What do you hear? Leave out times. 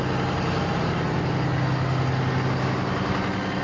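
A 2011 Blue Bird Vision school bus engine idling steadily.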